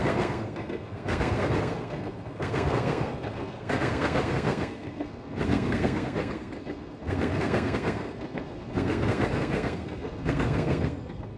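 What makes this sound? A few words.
freight train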